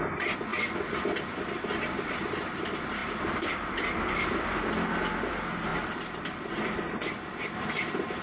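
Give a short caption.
A metal spatula scraping and clanking against a steel wok as fried rice is stir-fried over a gas burner, with a hissing sizzle beneath.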